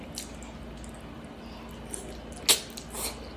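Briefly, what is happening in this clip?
Close-up chewing and lip-smacking of soft braised pork hock eaten by hand, with frequent wet mouth clicks and smacks.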